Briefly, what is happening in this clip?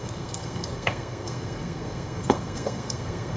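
Small scattered metal clicks and taps, about half a dozen in all, from fingers pressing and working a Synchro-Compur leaf-shutter assembly, straightening its aperture-setting ring so the lever is not so tight. A faint low hum runs underneath.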